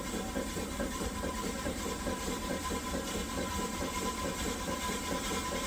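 Vee-twin slip-eccentric steam engine of a steam launch (7-inch cylinders, 8-inch stroke, non-condensing) running steadily under way: a quick, even mechanical beat of the reciprocating valve gear and rods over a steady hiss of steam.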